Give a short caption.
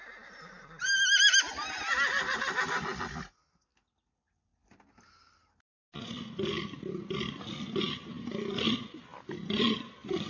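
Plains zebra calling: a high, wavering whinny-like call.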